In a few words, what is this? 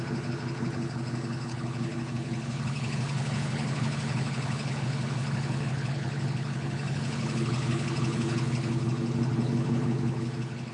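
car exhaust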